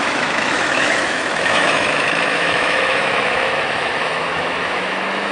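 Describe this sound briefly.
Jet engine noise from a Boeing 737-400's two CFM56 turbofans at takeoff power during the takeoff roll, growing steadily louder as the airliner speeds down the runway toward the listener.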